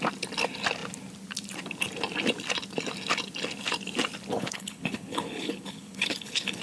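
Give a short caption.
Close-miked chewing of cheese-filled dumplings in BBQ sauce, with many short wet mouth clicks and smacks.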